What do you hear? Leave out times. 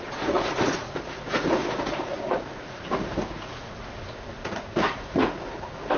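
Colour-block faux leather shoulder bag being handled and lifted by its straps.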